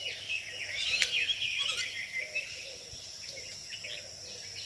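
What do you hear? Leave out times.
Many birds chirping and chattering in quick short calls.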